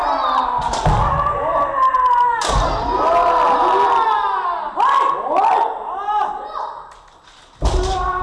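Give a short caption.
Kendo kiai: long, loud shouted cries that bend and fall in pitch, about five of them, each opening with the thump of a stamping foot on the wooden floor and sharp clacks of bamboo shinai striking armour.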